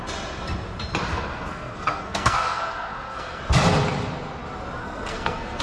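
Scattered sharp metal clanks and knocks of gym weights and machines, with one heavier thud about four seconds in, over a steady background din.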